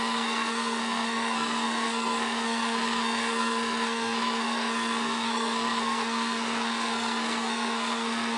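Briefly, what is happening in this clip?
Truck-mounted borewell drilling rig and its air compressor running at full, steady output: a loud, constant drone with an unchanging whine.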